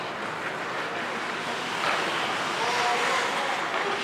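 Ice hockey skate blades scraping and carving on the ice, a steady hiss of rink noise, with faint shouted voices in the second half.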